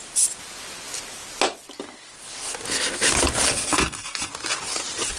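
Handling noises: a sharp click about one and a half seconds in, then rustling and scraping as a hand rummages among items in a cardboard shipping box, with another knock about four seconds in.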